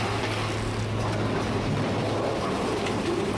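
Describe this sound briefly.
Steady low hum of a detachable high-speed quad chairlift's terminal machinery at the loading station, under a constant wash of noise as the chairs run through. Indistinct voices of people in the lift line sound beneath it.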